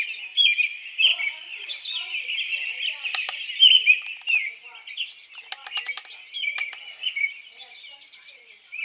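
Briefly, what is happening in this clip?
Avantek white noise machine playing its built-in sound tracks one after another through its speaker.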